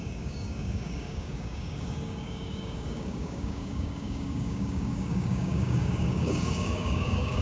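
Sydney Trains double-deck electric train pulling away along the platform: a low rumble builds from about halfway through, and a rising electric motor whine joins it near the end as the train gathers speed.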